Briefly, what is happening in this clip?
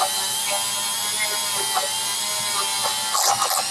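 Handheld rotary tool running at a steady pitch.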